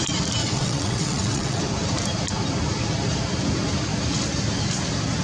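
Steady low rumbling background noise, with two short sharp clicks near the start and about two seconds in.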